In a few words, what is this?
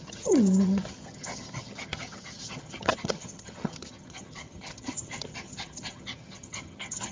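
dog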